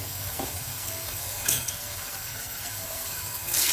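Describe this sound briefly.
Potato sticks deep-frying in hot ghee in a kadhai: a steady sizzle full of small pops and crackles, with a few sharper ticks.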